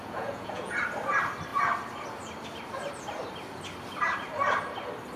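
Birds chirping and calling, with two louder bursts of calls: one about half a second in, the other about three and a half seconds in.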